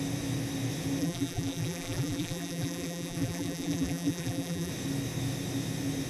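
Steady hum and hiss from the underfloor equipment of a stationary Tobu 6050 series electric train, with one held mid-low tone and no change in level.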